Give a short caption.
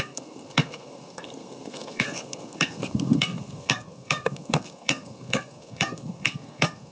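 Heavy knife chopping meat on a wooden block.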